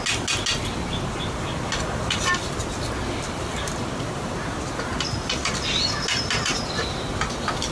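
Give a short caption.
Clusters of light metallic clicks and taps as a straightedge and feeler gauge are set against a Subaru EJ25's aluminium cylinder head, checking whether the sanded deck is flat.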